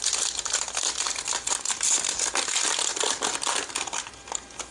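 Foil wrapper of a Panini Illusions basketball card pack being torn open and crinkled by hand: a dense crackle of small tears and crinkles that thins out near the end.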